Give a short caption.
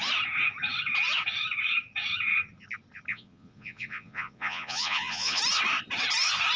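Bush quails calling: a dense run of rapid, high chirping whistles.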